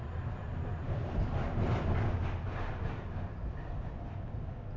Poznan, Wild district - tram line 8
riding two stops on an old, rattling tram towards Lazarz district. (sony d50)